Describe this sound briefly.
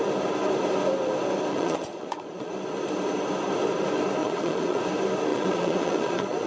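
Chopped garlic and chilies frying in oil in a non-stick frying pan on a gas burner, over a steady mechanical hum.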